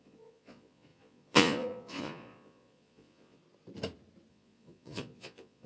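Wooden cabinet doors and latches in a camper interior: a sharp knock about one and a half seconds in, then a few short clicks near the end as an overhead cupboard door is opened.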